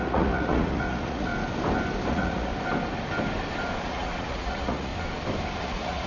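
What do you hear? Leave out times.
Japanese level-crossing warning bell ringing in a steady, even pulse while a Hankai Tramway tram passes.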